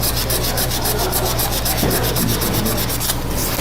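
600-grit sandpaper lightly rubbing the CA-glue finish on a pen blank turning on a lathe, knocking down lumps in the coating. Faint, even scratching over a steady low hum.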